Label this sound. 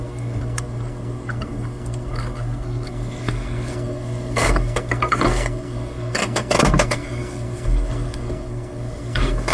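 soldering iron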